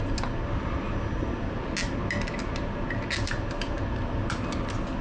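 Light metallic clicks and taps, about a dozen spread unevenly, from handling small RC buggy shock parts: the steel shafts and pistons going into the metal shock bodies and the shocks being set down on the bench.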